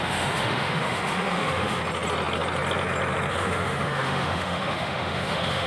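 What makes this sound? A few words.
tractor engine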